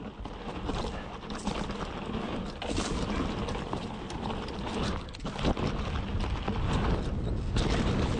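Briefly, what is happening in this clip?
Wind rumbling on the camera microphone over the hiss and crunch of mountain bike tyres rolling fast down a dirt trail, steady and loud with a few brief drops.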